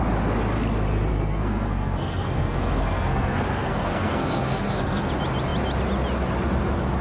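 Street traffic noise dominated by the steady low rumble of a double-decker city bus's engine as it drives past close by. A run of quick high chirps comes through about halfway in.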